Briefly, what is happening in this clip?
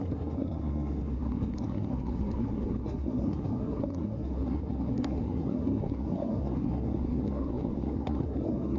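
Inside the cabin of a Bombardier Dash 8 Q400, the turboprop engines and six-blade propellers make a loud, steady, low drone as the airliner rolls along the ground after landing.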